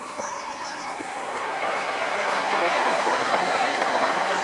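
A vehicle passing by: a rushing noise that swells to a peak about three seconds in and then eases off.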